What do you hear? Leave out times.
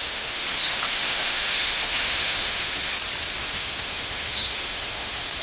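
Steady hiss of falling or running water, with short, high bird chirps now and then.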